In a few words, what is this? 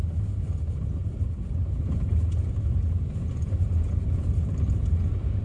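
car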